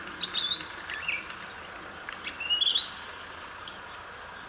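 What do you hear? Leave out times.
Small birds chirping, many short, sharp notes, mostly dropping in pitch, coming thick and fast from several birds at once over a steady background hum.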